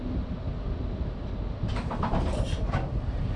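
NS VIRM double-deck electric train standing at a platform, heard from the driving cab: a steady low hum and rumble. About one and a half seconds in comes a short run of clicks and clatter.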